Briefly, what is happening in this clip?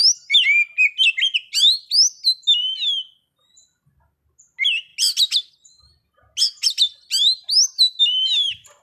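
A young wild-caught Oriental magpie-robin singing loudly and without let-up: fast, varied phrases of sweeping whistles, sharp notes and trills in long bouts, broken only by brief pauses.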